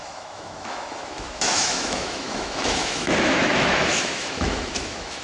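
Sudden thumps and slams, the loudest about three seconds in, with a noisy tail that fades over about a second.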